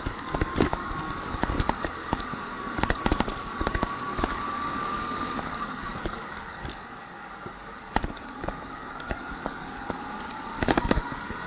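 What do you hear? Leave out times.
Rental go-kart heard from on board at racing speed: the motor's whine rising and falling with speed through the corners.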